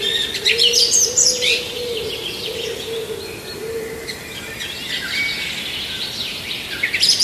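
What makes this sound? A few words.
songbird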